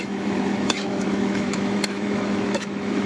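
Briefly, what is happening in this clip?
Kitchen cooking sounds.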